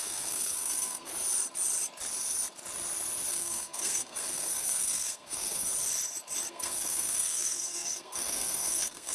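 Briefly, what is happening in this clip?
Turning tool cutting into a spinning wooden vase blank on a lathe: a steady, hissing scrape broken by many short gaps, with a faint steady tone underneath.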